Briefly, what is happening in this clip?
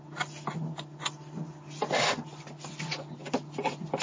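Putty knife scraping and spreading filler over a damaged corner of a speaker cabinet, in short irregular strokes with sharp scrapes now and then, over a steady low hum.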